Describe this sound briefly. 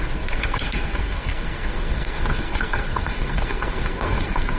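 Light, irregular clicks and taps of small metal parts handled by fingers as the displacement lubricator cap is put back on a model live-steam traction engine.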